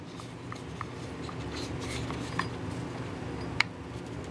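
Plastic string-trimmer head being handled and pressed down onto the trimmer's gearbox shaft: faint scraping and small clicks, with one sharper click near the end.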